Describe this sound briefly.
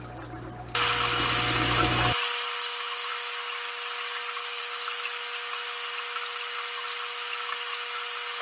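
Small motor of an aquarium gravel vacuum running steadily as it pulls mulm and water from the tank bottom.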